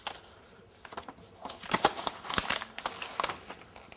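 A sheet of printer paper rustling and crinkling as it is folded with one hand, in an irregular run of crackles that grows busier and louder past the middle.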